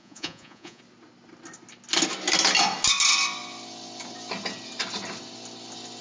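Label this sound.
coin mechanism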